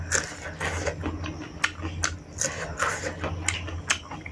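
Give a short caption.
Close-miked chewing and biting: a person eating rice with fresh green chilli.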